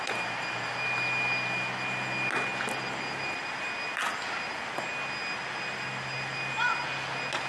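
Sharp smacks of a softball being caught in leather fielding gloves, about six in all, the loudest about two seconds in. A faint high steady tone and a low hum sit underneath.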